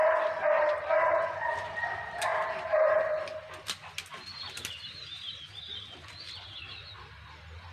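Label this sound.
dog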